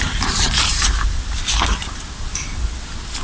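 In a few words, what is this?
plastic sheet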